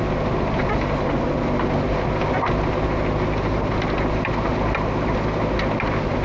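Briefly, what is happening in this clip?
SUV engine running steadily at crawling speed, heard from inside the cabin. Scattered sharp knocks and rattles join it.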